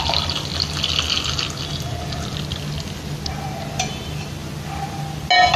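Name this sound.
liquid pouring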